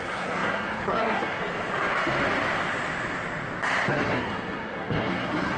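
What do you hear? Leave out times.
Ice hockey play: skate blades scraping and hissing on the ice, with sharp knocks of sticks, puck and boards. Three louder knocks stand out.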